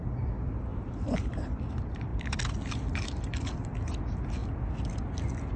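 Small poodle crunching a hard biscuit treat: a run of crisp crunches, thickest about two and a half to four seconds in, over a steady low rumble.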